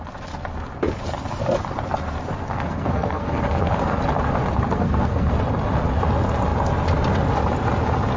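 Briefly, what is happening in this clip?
A plastic toy road roller pushed by hand through sand: a steady gritty scraping and crunching of sand under its wheels and roller, with a few small clicks.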